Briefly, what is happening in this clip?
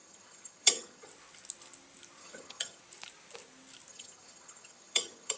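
A metal spoon clinking and scraping against a plate while stirring scrambled eggs and sauce.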